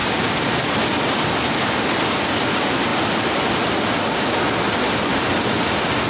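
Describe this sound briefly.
Sea surf washing in over a rocky shoreline, a steady rushing noise with no distinct breaks.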